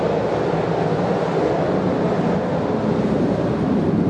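Turbine-engined aircraft flying over, its engines making a loud, steady noise.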